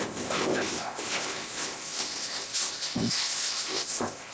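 Palms rubbing and rolling dampened couscous semolina across a tray, a gritty swishing stroke after stroke, with two duller knocks in the second half. This is the semolina being worked into the coarse grains of berkoukes.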